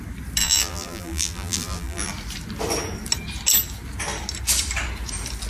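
Metal balance-shaft drive chain clicking and rattling lightly as it is fitted by hand over the sprockets of an engine. There are scattered small ticks, with one sharper click about three and a half seconds in.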